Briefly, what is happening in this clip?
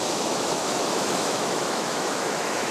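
Sea surf breaking and washing up a sandy beach.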